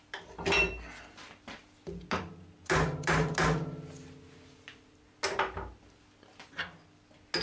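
Soft-faced mallet tapping a small steel workpiece down onto a parallel in a steel milling vise, about ten sharp knocks in small groups, some leaving a brief metallic ring. The taps seat the part flat and square on the parallel as the vise is tightened, ready for milling to final thickness.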